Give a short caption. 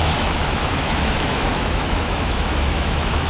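Steady hiss of heavy rain, with the low rumble of vehicles passing on the wet street and swelling and fading several times.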